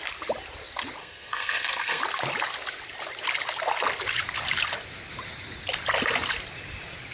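Water splashing in irregular bursts, with several sharp clicks, as a wading man's hands work at a fishing net and the fish caught in it in a shallow river.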